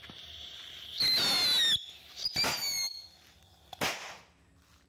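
A bundle of mini whistling rockets going off together from inside a tin can. A fuse hisses at first, then two shrill whistles follow, each falling slightly in pitch: one about a second in and one about two and a half seconds in. A single sharp bang comes about four seconds in.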